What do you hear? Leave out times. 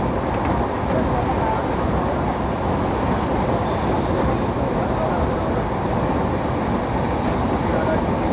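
LHB passenger coach running at speed, heard from an open window.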